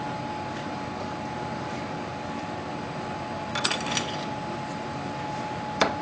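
Steady kitchen background hum with a thin, steady whine. A short cluster of light clicks comes about three and a half seconds in and a single sharp click near the end, as utensils and crockery are handled on the counter.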